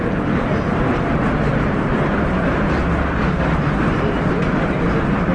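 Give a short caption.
Steady, loud rumbling background noise with no speech in it.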